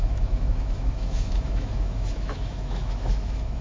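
Steady low rumble inside a car's cabin, with a few faint rustles.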